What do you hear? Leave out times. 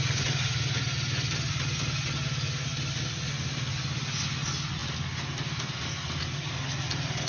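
Small motor vehicle engine, likely a motorcycle, running steadily at a low, even hum over a constant hiss.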